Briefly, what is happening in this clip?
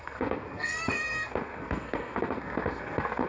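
Fireworks display: a rapid, continuous run of sharp bangs from aerial shells bursting, over a steady crackle.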